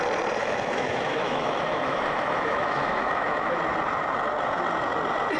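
Simulated diesel engine running steadily, played by an RC model machine's sound module.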